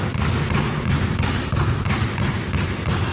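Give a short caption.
Two basketballs dribbled at once on a hardwood gym floor.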